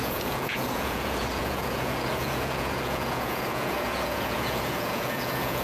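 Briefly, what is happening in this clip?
Outdoor station ambience.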